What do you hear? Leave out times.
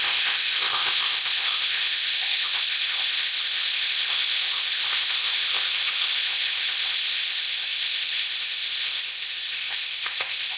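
Red snapper heads frying in hot oil in a wok: a steady sizzling hiss with scattered small crackles and pops.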